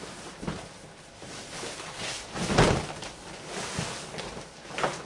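Deflated vinyl inflatable flamingo being unfolded and spread out by hand: the thin plastic rustles and crinkles in irregular handfuls, loudest about two and a half seconds in.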